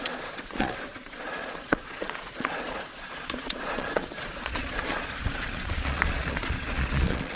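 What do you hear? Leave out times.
Mountain bike riding down a dirt trail: tyre noise with the bike rattling and clicking over roots and rocks, starting suddenly after a brief silence.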